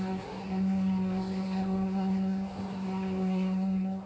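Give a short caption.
Electric concrete vibrator running steadily, a loud hum with a string of overtones, as its wand settles freshly pumped concrete in the wall form.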